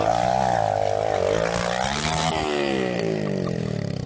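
Small dirt bike engine revving, its pitch swinging up and down several times.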